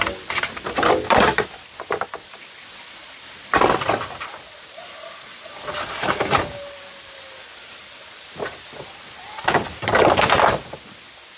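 Long green bamboo poles knocking and clattering against each other as they are shifted and slid down a dirt bank, in four separate bursts of hollow knocks.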